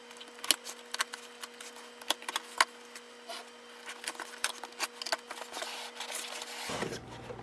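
Cardboard shipping box being handled and opened: an irregular run of sharp crackles, taps and scrapes as the flaps are pulled apart and the box is turned over.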